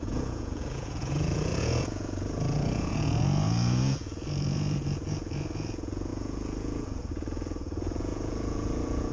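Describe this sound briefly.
Suzuki DR350SE single-cylinder four-stroke dirt bike engine.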